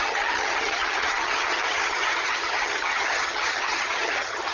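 Audience applauding steadily, starting to fade near the end.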